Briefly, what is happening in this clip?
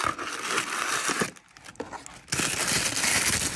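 Small cardboard advent-calendar box being handled and opened.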